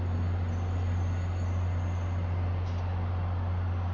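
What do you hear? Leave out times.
MBTA diesel commuter train pulling away, its engine giving a steady low drone.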